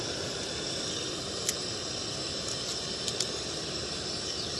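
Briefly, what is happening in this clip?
Steady rushing hiss of a portable canister gas camp stove burning under a pot of simmering meat, with a few faint clicks.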